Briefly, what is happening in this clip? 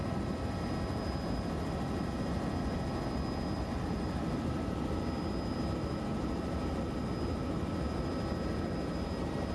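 Helicopter cabin noise in level flight.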